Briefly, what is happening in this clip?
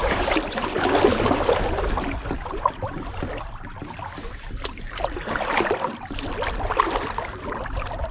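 Kayak paddle strokes: the blades dipping into the water and splashing.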